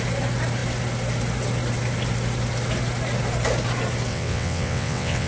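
A water pump hums steadily under the hiss of running water, with a few faint ticks of knife work on the cutting board.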